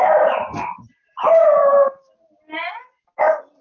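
A dog barking: four separate calls with short gaps between them, two longer ones first and then two short yips.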